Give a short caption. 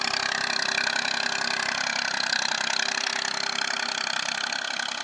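Massey Ferguson tractor's diesel engine running steadily while it pulls an eleven-tine cultivator through dry soil.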